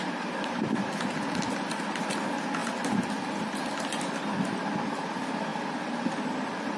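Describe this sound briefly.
Scattered light plastic clicks and taps as the plastic peak of a Vega off-road full-face helmet is handled and its peak bolt is fitted by hand, over a steady background hum.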